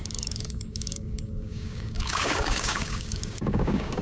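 A hooked bass splashing at the surface beside a kayak as it is brought in to be landed, with one splash a little past the middle and another near the end, over a steady low wind rumble on the microphone.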